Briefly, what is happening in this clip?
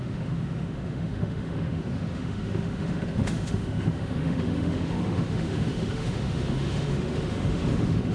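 Car driving along a wet road, heard from inside the cabin.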